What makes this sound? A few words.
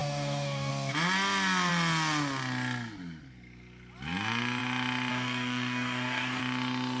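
fire pump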